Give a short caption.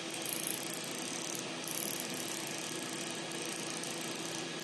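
Halo hybrid fractional laser system running during a treatment pass.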